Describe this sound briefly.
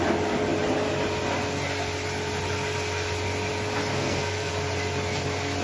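Pressure washer running steadily: a constant motor hum under the hiss of the water jet spraying the metal floor and walls of a van's cargo area.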